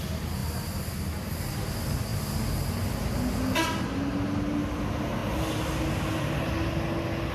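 Coach bus engine running as the bus pulls past in traffic, with a short horn toot about three and a half seconds in. A low hum climbs slowly in pitch through the second half as it moves off.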